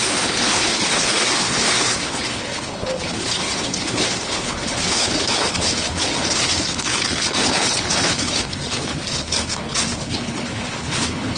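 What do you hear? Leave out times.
Clear plastic packaging and folded suit fabric rustling and crinkling as they are handled, coming and going unevenly.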